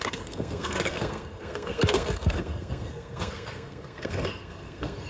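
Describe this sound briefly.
Plastic items and household odds and ends clattering and rustling as hands rummage through a bin of goods, with irregular clicks and knocks.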